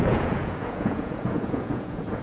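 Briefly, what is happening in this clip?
A thunderclap over heavy rain.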